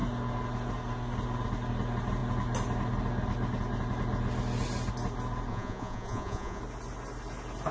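KitchenAid stand mixer's motor running steadily, turning the pasta roller attachment as a sheet of dough feeds through the rollers. A click a little over two seconds in and another near the end.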